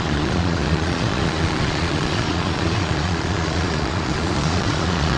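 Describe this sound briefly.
Airbus A320 airliner on final approach, its jet engines a steady rumble and hiss with a low hum.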